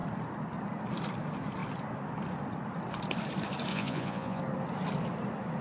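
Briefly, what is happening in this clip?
Boots in chest waders splashing and sloshing through shallow river water, a string of irregular wading steps.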